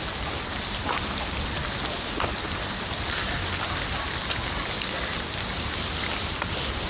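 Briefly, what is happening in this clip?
Steady rain falling, an even hiss, with scattered sharp ticks of single drops landing close by.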